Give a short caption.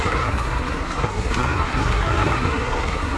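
Wind buffeting the microphone of a camera on a mountain bike descending a dirt trail, with the tyres rolling over dirt and the bike rattling and clicking over bumps.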